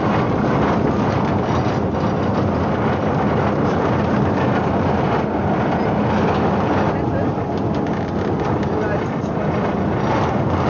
ride on a small train, through the derelict Spreepark area, along the rusty ferries wheel, rotten buildings and overgrown fun fair grounds.
(Sony PCM D50 120°)
Berlin, Germany, 10 June